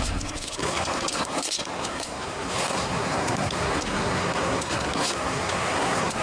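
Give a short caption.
Segmented metal tent pole sections clicking and rattling as they are unfolded and joined, with the nylon tent rustling. Underneath is a steady rushing hiss.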